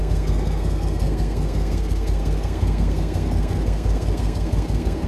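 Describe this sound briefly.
The little engine of a small wooden passenger ferry boat running steadily under way, a low even drone heard from on deck.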